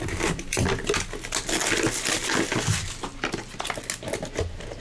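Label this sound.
plastic wrap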